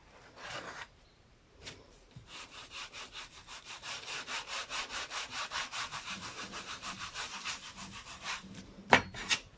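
A baren rubbing over the back of printing paper laid on an inked lino block, burnishing the print in quick, even back-and-forth strokes of about five a second. A short paper rustle comes about half a second in. Near the end there are two sharp knocks as the baren is set down on the table.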